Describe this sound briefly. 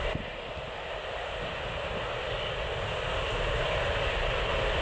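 Jet airliner engines running as aircraft move on or near the runway: a steady, loud rushing noise with a rumble underneath.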